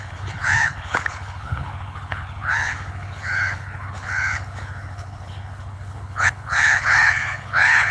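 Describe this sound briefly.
Birds calling in short repeated calls.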